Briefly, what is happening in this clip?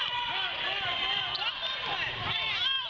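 Basketball shoes squeaking on a hardwood gym floor, many short high squeals overlapping, with the ball bouncing and players' running footfalls thudding underneath.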